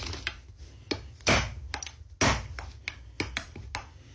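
Kitchen knife whacking down on a wooden cutting board: a string of about nine sharp, irregularly spaced knocks.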